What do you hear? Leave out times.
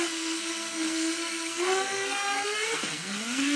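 High-pressure waterjet stream hissing as it spins a row of inline skate wheels at very high speed.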